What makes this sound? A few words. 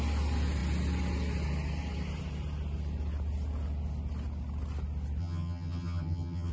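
tractor engine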